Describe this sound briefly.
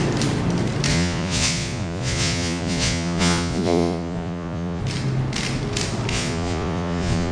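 Moyu Aolong v2 3x3 speedcube being turned fast by hand, a rapid, irregular run of plastic clicks and clacks.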